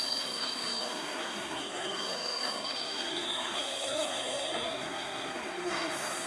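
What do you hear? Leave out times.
Railroad wheels squealing against the rails as a train moves through the yard.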